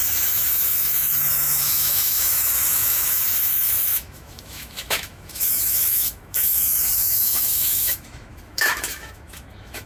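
Aerosol can of starting fluid spraying into the gap between a tire's bead and its rim: one long hiss of about four and a half seconds, then several shorter bursts. A single short, sharp sound follows near the end.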